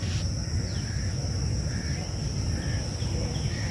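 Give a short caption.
Outdoor background noise.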